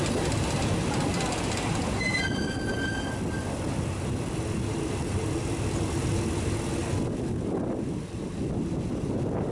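Passenger train running along the track, heard through an open carriage window: a steady, loud rumble and rattle of the wheels on the rails. About two seconds in there is a brief high squeal.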